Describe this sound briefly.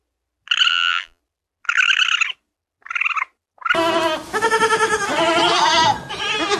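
A run of animal calls.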